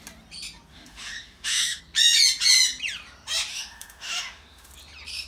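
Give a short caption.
Sulphur-crested cockatoo squawking.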